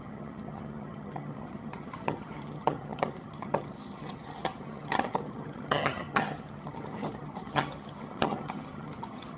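Small cardboard box of a Mini GT diecast model car being slit open with a blade and pulled open by hand: irregular clicks, scrapes and rustles of cardboard, over a steady low hum.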